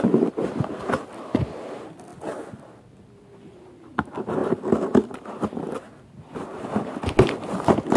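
Cardboard box being handled and opened by hand: rustling and scraping with sharp clicks and knocks, a short lull about two and a half seconds in, and the loudest knocks near the end.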